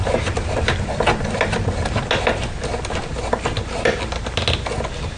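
Small screwdriver tightening a wire-clamping terminal screw on a variable frequency drive: faint, irregular clicks and scrapes over a low steady hum.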